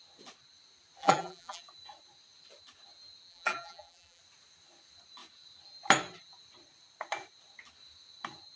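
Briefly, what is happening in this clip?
Steel engine parts clinking and knocking as the crankshaft, connecting rods and camshaft gear of a Volkswagen air-cooled engine are handled in the open crankcase half: about ten separate sharp clicks.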